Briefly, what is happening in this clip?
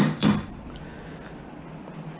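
Scrap metal parts clanking against a steel workbench top and against each other as they are handled and set down. The sharp clanks come in bunches.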